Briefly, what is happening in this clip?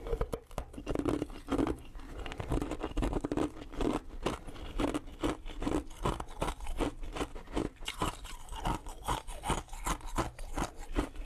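Close-miked crunching and chewing of frozen basil seed ice, a dense, unbroken run of sharp cracks, mixed with ice pieces scraping in a plastic bowl.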